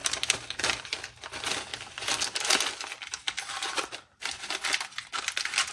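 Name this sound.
packaging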